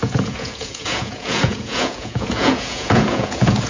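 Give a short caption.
A soap-soaked green epoxy scrub sponge being squeezed and kneaded by rubber-gloved hands in a plastic tub of thick detergent suds: wet squelches and sloshes at irregular intervals.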